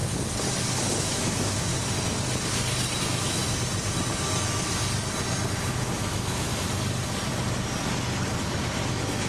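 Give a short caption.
Steady low rumble of a BNSF train's diesel locomotives running, with a faint hiss of wind.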